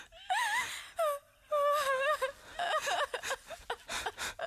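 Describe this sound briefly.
A person weeping aloud: high, wavering wails that break off and start again, with sobs between them.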